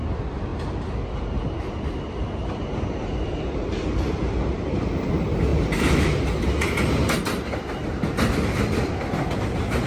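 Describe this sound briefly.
New York City subway train of stainless-steel cars running along an elevated track and past the platform, wheels clattering over the rail joints.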